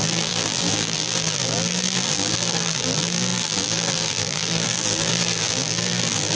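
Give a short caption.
Villager BC1900X two-stroke petrol brush cutter running at high revs while it cuts tall, dense grass.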